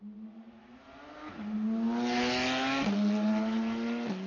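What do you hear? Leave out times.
Porsche 991.1 GT3 RS 4.0-litre flat-six with GMG long-tube headers and center-section exhaust, accelerating hard past with three quick upshifts, its pitch climbing between each.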